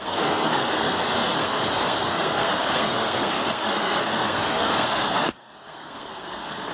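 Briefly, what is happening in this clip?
Floodwater rushing in a steady, even stream of noise, across several takes joined with abrupt cuts.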